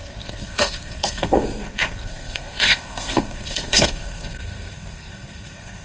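Plastic rice paddle knocking and scraping against a rice cooker's inner pot while stirring cooked rice: a string of sharp clicks, about seven of them, stopping about four seconds in.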